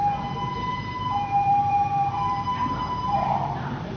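Two-tone emergency vehicle siren alternating between a lower and a higher pitch about once a second over a low background rumble. It breaks off in a short burst about three and a half seconds in.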